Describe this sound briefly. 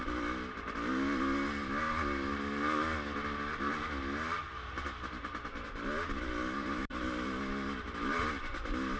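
Dirt bike engine revving up and down under load while climbing a steep dirt trail.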